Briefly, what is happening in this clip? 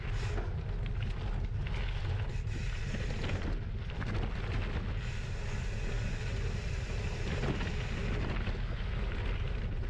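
Wind buffeting the microphone as a gravel bike descends at speed, a steady low rumble, with the 40 mm Maxxis tyres crunching over dirt and gravel and the bike rattling in frequent small knocks.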